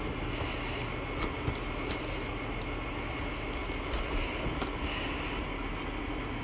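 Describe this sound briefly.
Small plastic clicks and rustles from a shrink-wrapped DVD case being handled, over a steady background hiss and hum.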